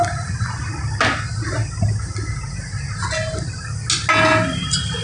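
Rolling pin rolling out paratha dough on a rolling board: a quiet rumble, with two sharp clicks, about half a second in and about three and a half seconds in, as the pin knocks the board.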